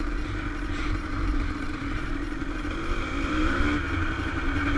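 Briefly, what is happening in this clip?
Dirt bike engine running, heard from the rider's helmet camera.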